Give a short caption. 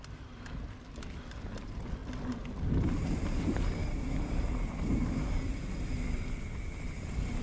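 Mountain bike riding down a dirt forest trail: tyre roll and wind rumble on the camera.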